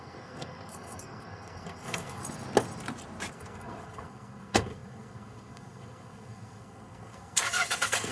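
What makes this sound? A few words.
car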